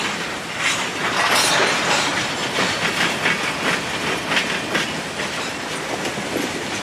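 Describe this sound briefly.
Empty log flatcars of a freight train rolling past, their steel wheels clacking steadily over the rail joints.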